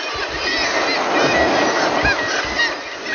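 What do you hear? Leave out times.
Many birds calling at once, a constant chatter of short, high, overlapping calls.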